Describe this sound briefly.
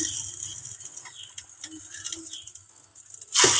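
Egg omelette sizzling in oil in a frying pan.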